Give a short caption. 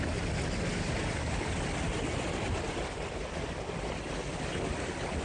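A vehicle driving through deep floodwater on a street: a steady rush and slosh of water pushed aside by the car, with vehicle noise underneath.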